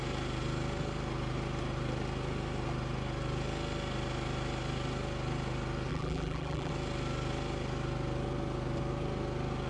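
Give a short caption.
NorthStar 37-ton log splitter's engine running steadily.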